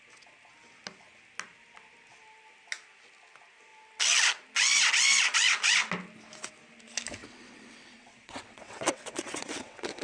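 A cordless drill driver runs in several short bursts of motor whine about halfway through, driving a grip stud into a lug of a fat bike tire. Quiet clicks and rattles of handling come before and after.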